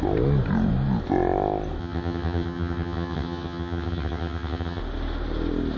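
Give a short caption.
An engine running at a steady low idle, a continuous drone.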